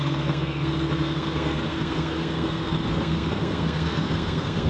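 A motorboat engine running at a steady speed while under way, with an even rush of wind and water over it.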